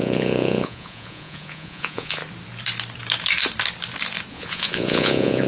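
A pet dog snoring: two long snores about four seconds apart. Between them come small crisp clicks and crinkles as a hard sweet and its plastic wrapper are handled.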